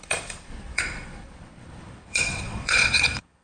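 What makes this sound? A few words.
clicks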